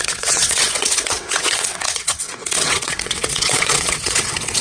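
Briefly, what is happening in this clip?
Trading-card pack wrapper being torn open and crumpled in the hands: dense, continuous crinkling that starts suddenly.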